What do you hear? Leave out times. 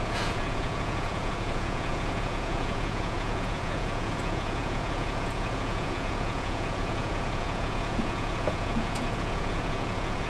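Heavy truck engine running steadily at idle.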